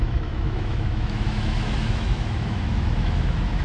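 A car driving along a wet road, heard from inside the cabin: steady engine rumble and tyre noise, with a hiss that brightens about a second in.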